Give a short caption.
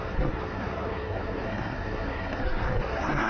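Caterpillar 416 backhoe loader's diesel engine running under load as it lifts a bucket of feed, with several sharp knocks and clatters.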